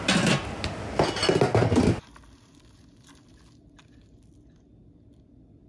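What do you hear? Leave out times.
A metal ladle clinking against a stainless-steel pot and ice clinking in a paper cup as sweet soup is served, with a series of sharp knocks and clinks.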